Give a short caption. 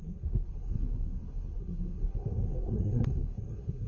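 Underwater sound picked up by a camera plunged into a lake.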